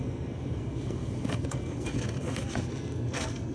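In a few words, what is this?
food packaging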